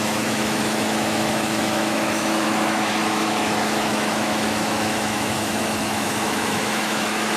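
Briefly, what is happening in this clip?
Electric concrete scarifier running, its rotating cutter drum chipping old epoxy coating off a concrete floor: a loud, steady grinding noise over the motor's hum.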